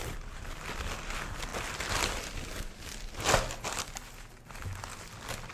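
Thin clear plastic produce bag rustling and crinkling as it is handled and opened, with louder crackles about two and three and a half seconds in.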